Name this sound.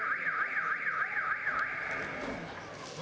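whistle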